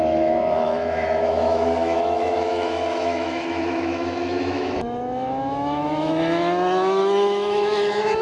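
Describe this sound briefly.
Racing superbike engines at high revs, holding a fairly steady high note.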